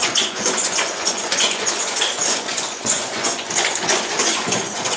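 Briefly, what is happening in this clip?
A horse's hooves moving over the sand footing of a round pen: a soft, irregular run of scuffs and light thuds.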